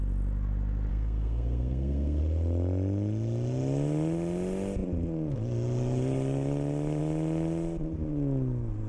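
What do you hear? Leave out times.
Volvo 240 Turbo's turbocharged four-cylinder heard at the exhaust tip while parked and revved.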